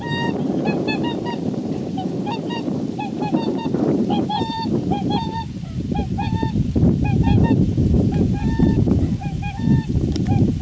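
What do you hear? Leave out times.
A flock of swans calling as they fly low and come in to land.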